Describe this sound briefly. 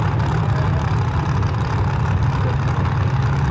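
Drag race cars' engines idling, a loud, steady drone that holds without revving.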